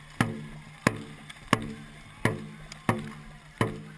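Dragon boat drum struck at a steady beat, about three hits every two seconds. Each hit is sharp, with a short booming ring, and marks the paddlers' stroke rate.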